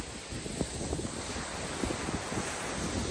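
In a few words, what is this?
ocean waves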